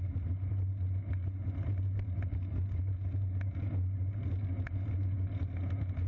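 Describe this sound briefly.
Loud, steady low rumble of a bicycle rolling along a paved path, picked up by a seat-post-mounted GoPro Hero 2 as wind and road vibration.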